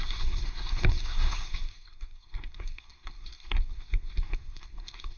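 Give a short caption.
Mountain bike descending a rough dirt trail, heard from a helmet-mounted camera: continuous rattling and knocking of the bike over roots and rocks, with heavy wind rumble on the microphone.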